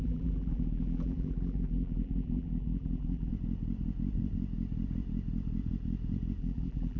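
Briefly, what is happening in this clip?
Motorcycle engine running as the bike rides.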